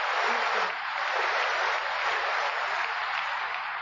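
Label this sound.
audience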